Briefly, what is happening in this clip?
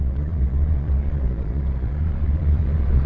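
Roadside traffic with a motor vehicle's engine running close by.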